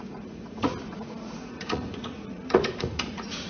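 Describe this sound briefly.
Steel parts and tooling being handled on an arbor press.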